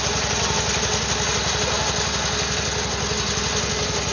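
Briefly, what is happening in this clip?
Small engine of a motorized rice reaper-binder running steadily at an even speed.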